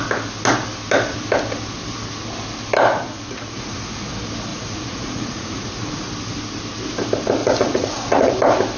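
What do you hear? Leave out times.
Steel seal-carving knife cutting into the face of a Qingtian stone seal.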